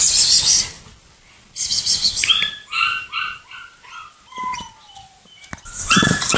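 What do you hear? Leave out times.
Bernese mountain dog puppy giving short, high-pitched yips and small barks, spaced out with quiet gaps.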